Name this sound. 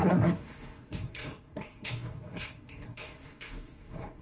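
balloons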